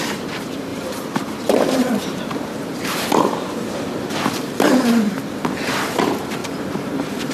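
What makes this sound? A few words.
tennis rally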